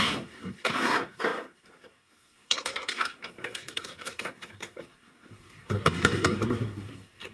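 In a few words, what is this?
metal parts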